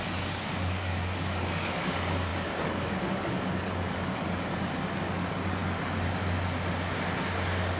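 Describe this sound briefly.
A Taiwan Railways DR3100 diesel multiple unit passing through a station without stopping: its diesel engines hum steadily under the rush of wheels on rail.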